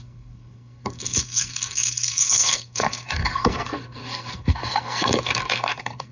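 Hands rummaging through a cardboard box of costume jewelry: a dense rustling scrape for about two seconds, then a run of sharp clicks and clinks as pieces knock together and are picked up.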